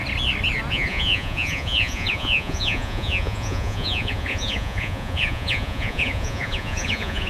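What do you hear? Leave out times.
Songbirds chirping.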